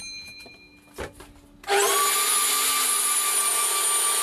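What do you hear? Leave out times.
Metabo TS254 table saw and a shop vacuum running together, the vacuum switched on with the saw by a master-slave power module, with a steady high whine.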